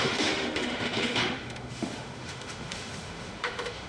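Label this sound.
hand tools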